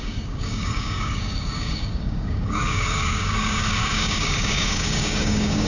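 Pacific National 92 class diesel-electric locomotive approaching at the head of a heavy freight train, its low engine rumble growing steadily louder as it nears. A hiss of running gear joins about two and a half seconds in, followed by a steady low engine note.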